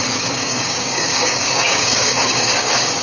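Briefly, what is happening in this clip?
Spice paste sizzling in a pot while it is fried down and stirred with a wooden spatula, with a few knocks of the spatula against the pot.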